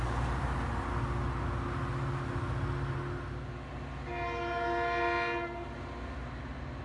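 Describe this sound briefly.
Metra commuter train of bilevel cars passing with its wheels clicking over rail joints.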